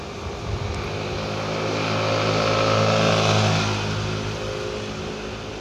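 A motor vehicle passing by: its engine hum grows louder to a peak about halfway through, then fades away.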